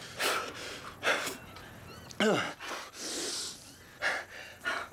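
Startled people gasping and breathing hard in short bursts. About two and a half seconds in comes a louder vocal sound that drops steeply in pitch, and just after three seconds a brief hiss.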